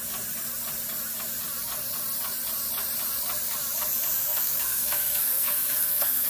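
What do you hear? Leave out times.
Walk-behind airless line-striping paint sprayer running, a steady hum with a hiss of paint spray, growing louder as it comes closer.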